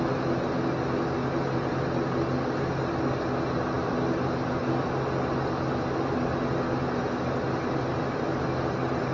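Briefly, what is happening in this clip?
Steady drone inside the cockpit of an ATR 42-500.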